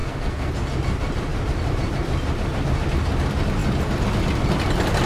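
Steam locomotive and train running: a steady low rumble, with a hiss that grows louder near the end.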